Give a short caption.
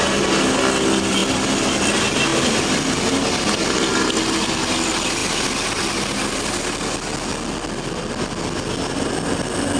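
Busy street traffic.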